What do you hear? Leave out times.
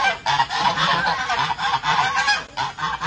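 Domestic geese honking, a rapid, irregular series of short calls.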